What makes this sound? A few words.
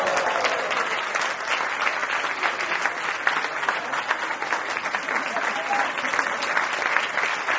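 applause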